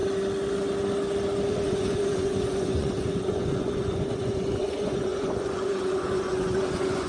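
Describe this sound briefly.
Electric motorcycle powered by Makita tool batteries riding along.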